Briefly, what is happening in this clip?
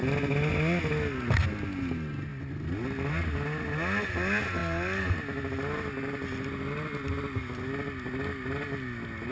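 Polaris Pro RMK snowmobile's two-stroke twin engine heard from on board, its revs rising and falling as the throttle is worked through deep powder.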